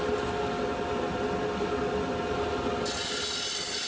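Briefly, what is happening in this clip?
Bowl gouge cutting the outside of a spinning walnut bowl blank on a wood lathe, a steady scraping cut of shavings over the lathe motor's hum, while the blank is trued and the chainsaw marks are turned away.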